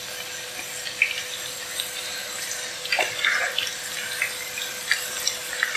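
Batter-coated chicken strips deep-frying in hot oil: a steady sizzle with scattered pops and crackles.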